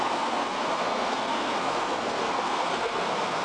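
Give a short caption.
Shallow river rushing over stones, a loud steady water noise close by.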